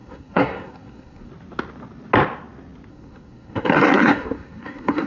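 Tarot deck being handled: two sharp knocks about two seconds apart, then a riffle shuffle about four seconds in, with the cards riffling together in a brief rush, followed by a few light clicks as the deck is squared.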